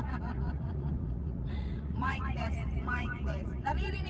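A woman singing into a handheld microphone with a built-in speaker, over the steady low rumble of a car cabin on the road. Her voice stops for over a second in the middle, then she sings again.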